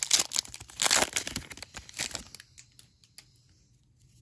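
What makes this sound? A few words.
card pack wrapper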